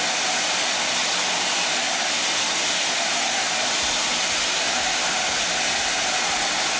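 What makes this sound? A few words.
vacuum cleaner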